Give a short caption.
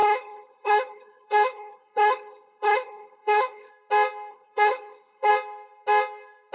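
Car alarm going off.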